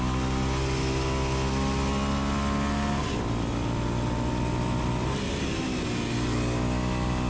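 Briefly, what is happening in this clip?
Kawasaki KLX230SM's single-cylinder engine through its aftermarket Delta Barrel4-S exhaust, running under way as the bike accelerates and eases off, its pitch rising and falling several times, over wind rush.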